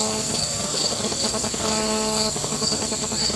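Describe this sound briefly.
Crickets singing at dusk: a steady high trill.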